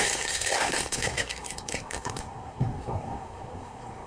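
Crinkling and rustling of a baseball card pack's wrapper and cards being handled, stopping about two and a half seconds in.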